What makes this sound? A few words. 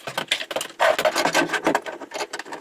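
hand handling hardware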